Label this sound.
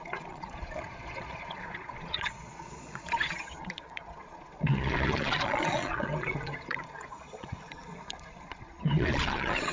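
scuba bubbles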